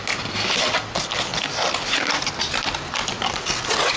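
Handling noise: irregular clicks, taps and rustles of an object being handled right at the microphone.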